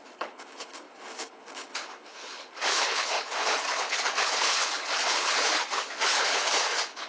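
Bags crinkling and rustling as they are handled and packed into a bin. It starts about one and a half seconds in, after a single light click, and dies down near the end.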